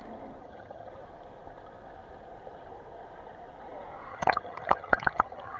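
Swimming-pool water heard from under the surface: a dull, muffled, steady wash. About four seconds in comes a quick run of sharp clicks and splashes as the water is stirred around the submerged camera.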